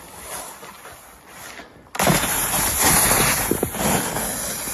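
Snowboard sliding over packed snow: faint rustle at first, then a sudden loud rushing scrape about one and a half seconds in that slowly eases off.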